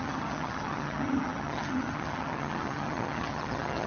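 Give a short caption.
A TTC articulated streetcar passing close on curved track, its wheels clicking sharply over the rail joints and switches under a steady whine.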